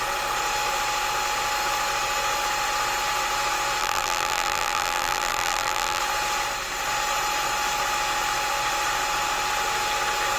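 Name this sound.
milling machine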